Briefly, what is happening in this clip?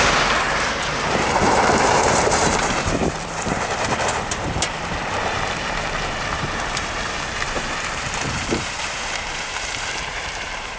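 Vehicle engine running steadily outdoors.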